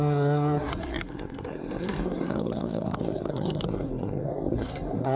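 Two-stroke chainsaw running at full throttle, then the revs drop just before the one-second mark and it runs on at lower revs. A couple of sharp knocks come around a second in, and there are quick rising and falling throttle blips near the end.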